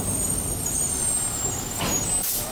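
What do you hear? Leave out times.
Diesel engine of a Republic Services yard waste garbage truck pulling up and slowing to a stop.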